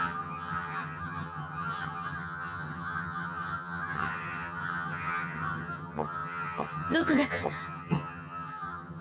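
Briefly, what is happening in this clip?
A flock of crows cawing.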